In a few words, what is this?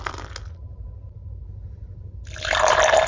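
pouring water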